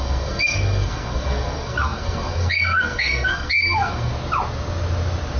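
A series of short, high-pitched chirping animal calls, some rising and some falling, bunched about a third to two-thirds of the way in, over a steady low rumble.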